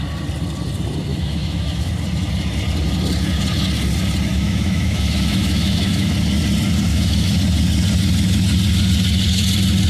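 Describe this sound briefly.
Several diesel-electric freight locomotives pulling a train out of the yard, their engine drone growing steadily louder as they draw near.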